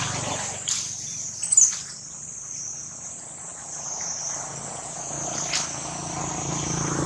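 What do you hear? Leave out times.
Steady high-pitched drone of insects.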